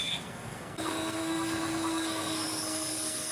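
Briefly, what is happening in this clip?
A metal spatula knocks and scrapes on a large iron tawa as a paratha is flipped and pressed.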